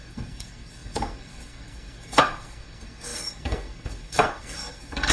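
A cleaver chopping an onion on a wooden cutting board: about five separate, irregularly spaced knocks of the blade against the wood, the loudest about two and a half seconds in and near the end.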